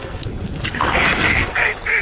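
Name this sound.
duck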